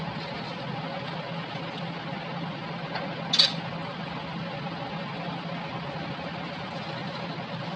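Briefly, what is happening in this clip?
Steady low mechanical hum with a faint hiss underneath.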